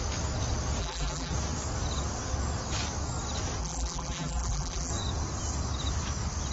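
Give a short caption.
Insects chirping steadily and high-pitched.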